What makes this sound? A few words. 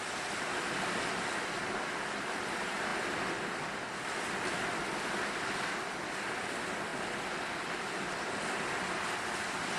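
waves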